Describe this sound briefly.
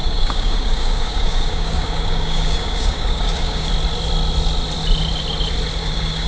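Steady low drone of a running engine.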